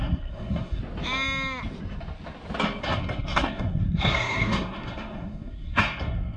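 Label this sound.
livestock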